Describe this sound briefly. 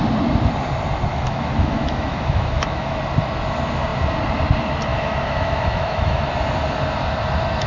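New Holland combine harvester and John Deere tractor running side by side while the combine's unloading auger pours grain into a trailer: a steady droning hum of machinery over a low rumble.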